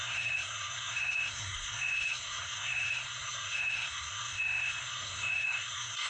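Door-closing warning signal from the sound function of a Fleischmann N-scale ICE-T model train: eight short, high beeps a little under a second apart. A brief burst of noise comes near the end as the door shuts.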